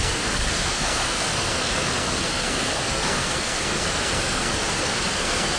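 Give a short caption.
Artificial rockwork waterfall: steady rush of falling water.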